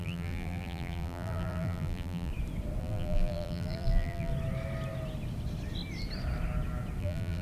sheeps in cimice valey
sounds of grazing sheeps in the nature reservation in Cimice
May 2011